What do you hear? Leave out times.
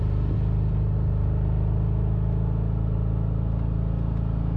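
Can-Am side-by-side UTV engine running steadily under way over sand, heard from the cab.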